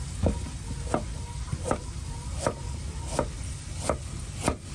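Large cleaver-style kitchen knife slicing through a raw carrot onto a wooden cutting board: a steady run of about seven sharp chops, roughly one every 0.7 seconds.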